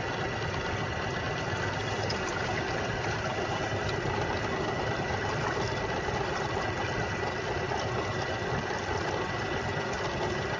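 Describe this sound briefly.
A boat motor running steadily.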